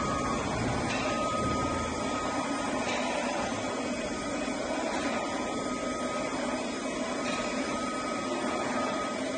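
Student-built robot vacuum cleaner running, its suction mechanism and drive motors giving a steady whirring hum with a thin high tone over it.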